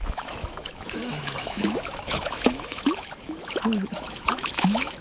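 Hooked sea trout thrashing in shallow water as it is landed: a run of short, irregular splashes and gurgles.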